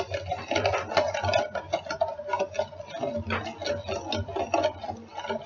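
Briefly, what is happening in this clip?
A spoon stirring barbecue sauce in a bowl, clinking and scraping against the sides in a quick, steady run of small clicks as the sugar is worked in to dissolve.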